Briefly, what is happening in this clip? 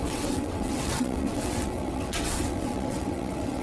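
Woven rag rug dragged across a tile floor in jerks by a cat's paw reaching under a door: a series of short scraping swishes.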